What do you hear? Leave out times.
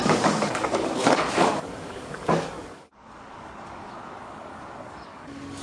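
Kitchen clatter.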